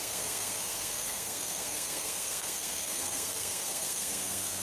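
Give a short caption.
Several thin jets of water hissing out of splits in a sealed steel drum that is being pressurised with mains water through a hose, spraying onto wet asphalt. The leaks are a steady, even rush of spray with no let-up.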